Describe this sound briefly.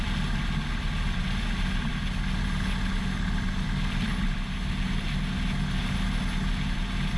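Harley-Davidson Dyna Fat Bob's air-cooled V-twin engine running steadily while cruising at freeway speed, with constant wind and road noise.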